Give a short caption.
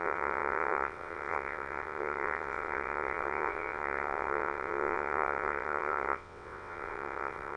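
Shortwave SSB reception from the Icom IC-7200 transceiver's speaker: a weak, distant station's voice buried in hiss and splatter interference (QRM) from a neighbouring signal, heard as a thin, narrow-sounding rush. The signal drops out briefly a few times.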